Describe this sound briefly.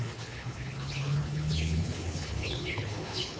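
Small birds chirping repeatedly in short calls.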